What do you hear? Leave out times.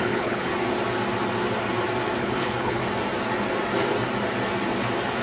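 Steady electrical and mechanical hum of a powered-up Haas MiniMill CNC milling machine standing idle.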